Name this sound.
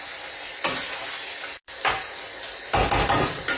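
spoon and pan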